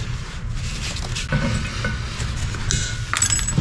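Small metallic clinks and rattles of wire and hand tools being handled on a propeller-shaft coupling, with two sharp metal clicks, one about three seconds in and the louder one just before the end.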